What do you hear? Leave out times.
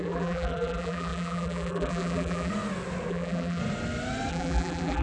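Five-inch FPV quadcopter's brushless motors and propellers whining, the pitch rising and falling with the throttle over a rushing noise.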